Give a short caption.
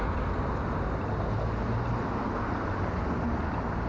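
City street traffic: passing cars' engines and tyre noise.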